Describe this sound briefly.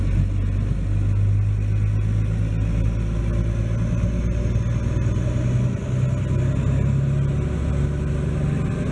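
Schlüter Profi Trac 3500 TVL's 320 hp turbocharged MAN diesel engine running steadily while pulling a disc harrow, heard from inside the cab.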